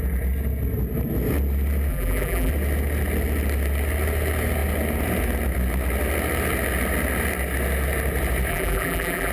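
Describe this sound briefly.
Boat propeller drives turning under power, heard from underwater.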